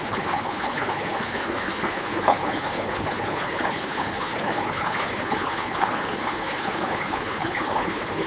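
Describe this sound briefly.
Aquarium water circulation: water splashing and trickling steadily, over a low steady hum.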